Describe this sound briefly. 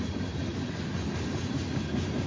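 Freight train cars, covered hoppers and flatcars, rolling past close by: a steady rumble of steel wheels on rail with clickety-clack over the rail joints.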